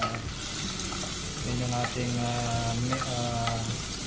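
Garlic, onion, ginger and tomato sizzling in oil in a pot while being stirred with a spoon, which clinks against the pot several times, sharpest about a quarter second in.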